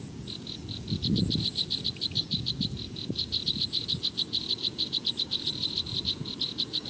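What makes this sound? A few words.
animal calls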